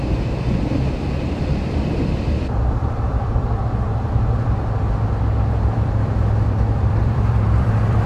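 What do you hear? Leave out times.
Vehicle cabin noise while driving on a snow-covered highway in a blizzard: steady engine and tyre rumble.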